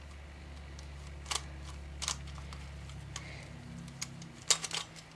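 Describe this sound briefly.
Plastic pieces of a gigaminx clicking and clacking as its layers are turned, in scattered irregular clicks. The puzzle is stiff and catches on single-layer turns, not yet tension-adjusted or lubricated.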